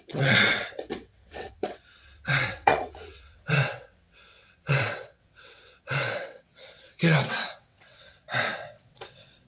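A man's heavy, hard breathing from exhaustion during burpees: a sighing exhale about every second, in a steady rhythm.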